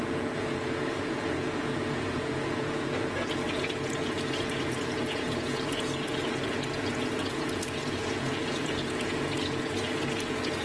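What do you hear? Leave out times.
Hands squishing and rubbing marinade into raw chicken pieces in a glass bowl: soft, scattered wet squelches and clicks.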